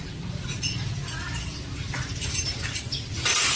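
Brief hiss of compressed air and water spurting from a Hino Profia truck's air-tank drain valve as it is pulled open, about three seconds in, over a steady low hum. The valve is opened to blow out the water that has collected in the air tank.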